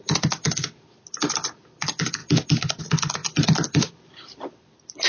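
Computer keyboard typing: a quick, faint run of key clicks with short gaps as a web address is typed, stopping about three and a half seconds in.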